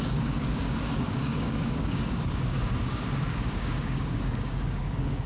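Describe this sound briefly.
Steady low rumble of a moving vehicle heard from inside it.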